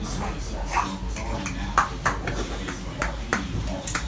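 A handful of light, scattered taps and knocks, as of a toddler handling toy blocks on the floor.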